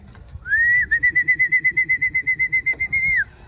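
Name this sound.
whistle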